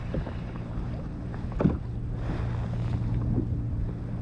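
Wind buffeting the microphone over water lapping at a kayak's hull, with a few light knocks. The sharpest knock comes about one and a half seconds in.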